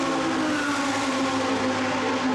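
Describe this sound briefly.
GT race car engines at racing speed.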